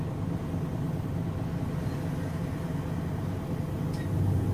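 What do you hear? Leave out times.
MAN NG313 articulated bus's D2866 six-cylinder turbo diesel running at idle, a steady low rumble.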